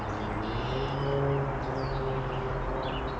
Vermont Pl, Brooklyn, NY, USA - Ridgewood Reservoir Soundscape
Ridgewood Reservoir soundscape.
Zoom H6
United States